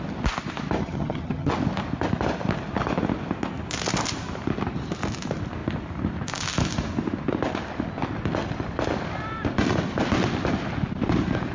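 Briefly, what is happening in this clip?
Consumer fireworks going off in a street: a dense, continuous crackle of firecrackers and spark fountains with many sharp bangs.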